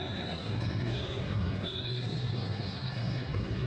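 Basketball game play in a gym: sneakers squeak on the court floor several times in quick succession over steady court noise, with the ball bouncing.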